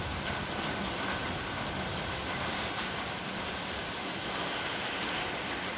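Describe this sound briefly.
Heavy rain pouring steadily onto a street, with cars' tyres swishing through standing water.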